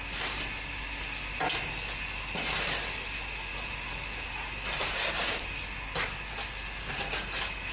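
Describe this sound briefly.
Metal spades scraping and scooping through loose cement and sand on the ground, with a few sharp clanks of a blade striking.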